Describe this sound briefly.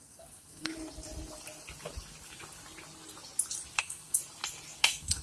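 Batter-coated ivy gourd bajji deep-frying in hot oil in a pan: faint, irregular crackles and pops.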